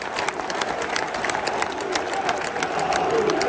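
Football fans applauding in a stadium stand: sharp close hand claps over the steady noise of a clapping crowd.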